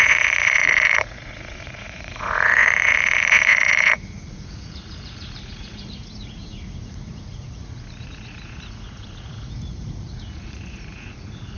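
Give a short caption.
Green frog (European water frog) calling from the pond.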